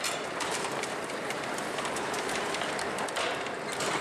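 Red plastic shopping cart rattling and clattering as it rides down an inclined cart escalator (Vermaport) to the bottom, a steady run of many small clicks over a rolling hiss.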